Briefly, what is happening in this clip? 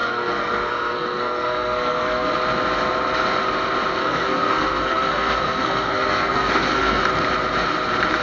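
Yamaha FZ-09's three-cylinder engine running at steady road speed under wind rush, its pitch drifting slowly up and down.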